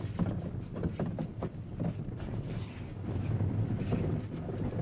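Wind buffeting the microphone over the steady rumble of an iceboat's steel runners on the ice, with a continual rattle of short scraping clicks.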